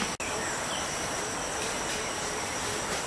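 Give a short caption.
Steady, high-pitched insect drone over a hiss of outdoor ambience, with a few faint short chirps.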